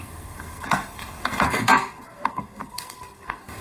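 Plastic clicks as the fabric softener level indicator, a small plastic cap, is pressed back onto its post in a Candy washing machine's removed detergent drawer: a few sharp clicks between about one and two seconds in, with fainter ticks after.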